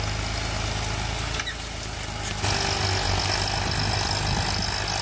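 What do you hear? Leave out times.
Steyr tractor's diesel engine working steadily under load, pulling a cultivator through dry soil.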